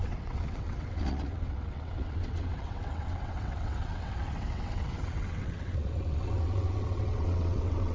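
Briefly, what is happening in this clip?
Heavy diesel engine running continuously.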